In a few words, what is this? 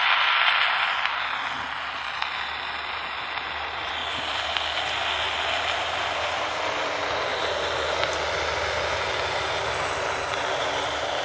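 walkie-talkie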